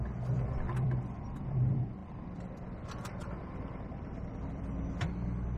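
Truck engine running, heard from inside the cab, with a low hum that swells and eases, and a few sharp clicks about a half, two and a half and four and a half seconds in.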